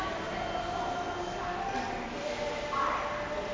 Siaogang, Kaohsiung - Kaohsiung International Airport
1 February 2012, 13:48